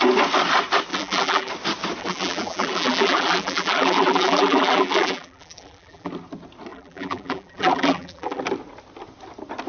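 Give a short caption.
Garden hose spray nozzle spraying water onto a dirty RC monster truck and the grass around it: a steady hissing spray with two short breaks.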